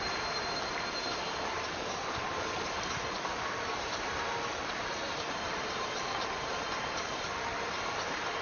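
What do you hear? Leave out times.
Fast-flowing floodwater running along a street: a steady, even rush of water.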